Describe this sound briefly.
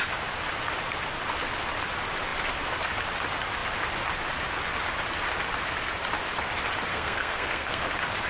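Steady rain: a dense, even hiss with many small drop ticks scattered through it.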